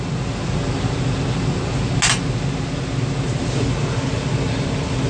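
Steady low machine hum, like a running fan, with one short sharp click about two seconds in.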